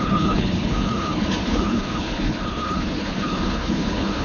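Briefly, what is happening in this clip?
A back-up alarm beeps steadily over an excavator's diesel engine running.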